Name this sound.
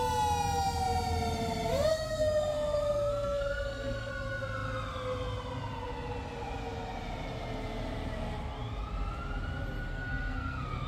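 fire engine siren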